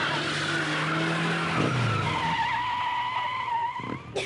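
Car tyres screeching in a skid: a loud start, then a long, nearly steady squeal, giving way near the end to a few short rushes of noise.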